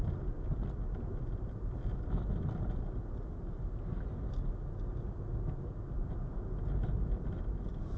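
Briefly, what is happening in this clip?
Road noise of a car being driven, heard from inside the cabin: a steady low rumble of tyres and engine. Several short knocks stand out.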